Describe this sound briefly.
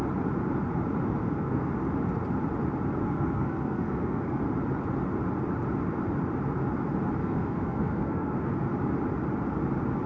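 Steady in-flight cabin noise of a Boeing 737-9 MAX: the low drone of its CFM LEAP-1B turbofans mixed with the rush of air along the fuselage, unchanging throughout.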